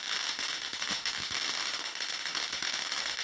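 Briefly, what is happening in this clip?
A long string of firecrackers going off: a dense, rapid, unbroken run of sharp cracks.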